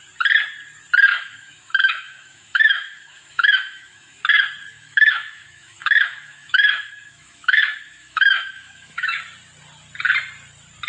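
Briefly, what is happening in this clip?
Long-tailed macaque calls played as a hunting lure.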